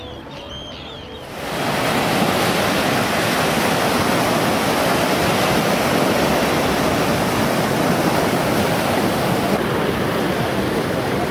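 Sea surf breaking and washing up a pebble beach, a steady rush of waves. It starts suddenly about one and a half seconds in, after a quieter moment.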